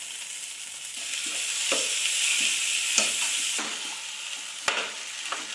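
Oil sizzling in a pan as boiled tapioca is stirred in with fried onions and curry leaves, with a few sharp knocks of a metal spoon against the pan.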